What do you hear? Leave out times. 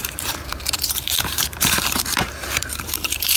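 Gold foil wrapper of a chocolate crinkling and crackling as it is peeled off by hand.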